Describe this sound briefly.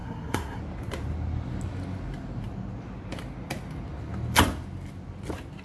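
Camera's cardboard box being handled and opened: a scattering of light taps and knocks.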